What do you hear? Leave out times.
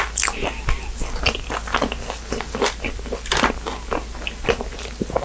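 A person biting into and chewing a brownie chocolat croissant. The crisp, flaky pastry crunches in many short, sharp crackles between quieter chewing.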